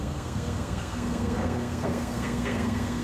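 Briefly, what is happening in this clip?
Factory machinery in a bucket-making plant running.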